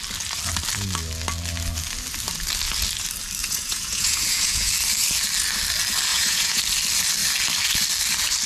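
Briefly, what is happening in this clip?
Thick-cut bacon sizzling steadily in a hot black pan, with now and then a sharp click of tongs and a knife against the pan as it is cut.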